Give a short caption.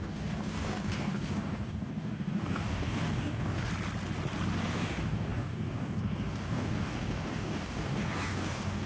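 Sea water rushing and splashing along a sailing yacht's hull at the bow while under way, with wind buffeting the microphone.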